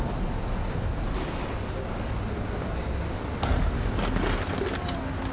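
Demolition derby cars' engines running in a loud, dense low rumble, with a few sharp crashes of metal about two-thirds of the way through.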